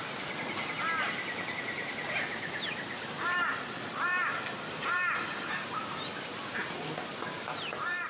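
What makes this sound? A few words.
bird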